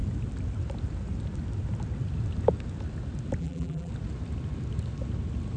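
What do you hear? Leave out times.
Steady rain falling on a flooded street gutter and wet pavement, with scattered individual drops splashing sharply close by.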